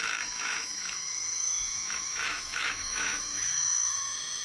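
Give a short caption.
Brushless motor spinning a 3D-printed gyroscope flywheel, a steady high-pitched whine, with faint repeated rustling as the curved hull rocks back and forth.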